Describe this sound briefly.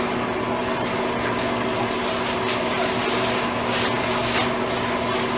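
Hands rubbing and scrubbing a wet Great Dane puppy's fur in a bathtub, with light swishes and drips of water, over a steady low hum.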